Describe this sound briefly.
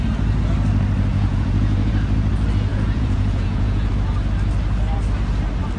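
City street ambience: a steady rumble of road traffic.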